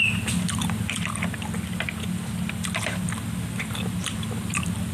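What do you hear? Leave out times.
A person eating cooked snails: many short, sharp sucking slurps and smacks as the meat is drawn from the shells, with chewing in between, over a steady low hum.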